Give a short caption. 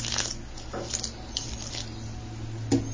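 A hand mixing rice flour and finely chopped dill leaves with water in a stainless steel bowl to make a stiff dough: scattered soft crunching and squishing sounds.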